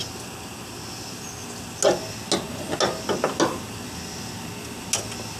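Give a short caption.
Sharp metallic clicks and clinks of tongue-and-groove pliers working the brass caps on a mini-split's service valves as the caps are snugged tight.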